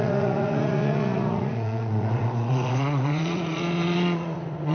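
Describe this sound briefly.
Several race cars' engines revving on a dirt circuit, overlapping, their pitch rising and falling as they accelerate out of corners and lift off into them.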